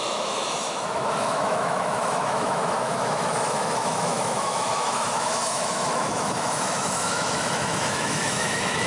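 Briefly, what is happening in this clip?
Embraer E-Jet's twin turbofan engines at high power for takeoff.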